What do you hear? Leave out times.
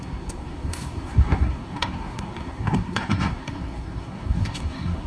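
Irregular small clicks, taps and scrapes of a screwdriver working the screws of a plastic RC transmitter, with the controller knocking and shifting on a wooden table as it is handled.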